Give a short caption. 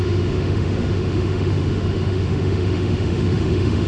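Diesel locomotives of an approaching freight train, led by Norfolk Southern GE unit 9313, running with a steady low engine hum that grows louder as they draw near and pass.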